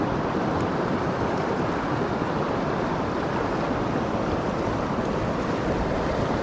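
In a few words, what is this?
stream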